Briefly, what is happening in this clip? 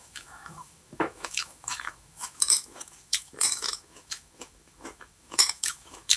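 Close-up chewing of crisp radish microgreens: irregular bursts of crunching and crackling as they are bitten and chewed, with pauses between mouthfuls.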